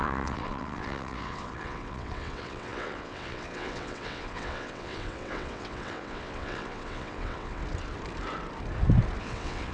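A road bike climbing, heard through a handlebar-mounted action camera as a steady drone of wind and rolling noise, with a short low buffet about eight and a half seconds in.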